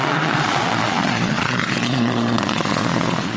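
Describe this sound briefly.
Rally cars on a tarmac special stage accelerating hard past the roadside, engines revving up and dropping back with each quick upshift. The sound switches abruptly several times as one car's pass gives way to another's.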